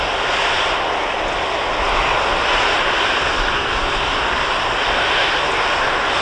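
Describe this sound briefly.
Boeing KC-135 Stratotanker's four CFM56 (F108) turbofan engines running with a steady jet roar as the tanker rolls along the runway.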